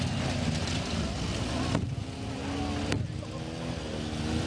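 Motorcycles with sidecars and a military lorry running as they drive across a field, the engine note rising slightly in pitch through the second half.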